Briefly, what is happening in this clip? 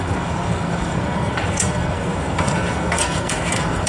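Metal spoon scraping and tapping inside a tin can of coconut milk to empty it into the pan.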